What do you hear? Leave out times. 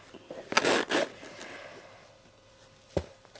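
Packing tape on a cardboard shipping box being pierced with a pen and torn open.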